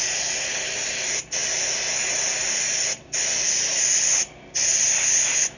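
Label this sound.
spray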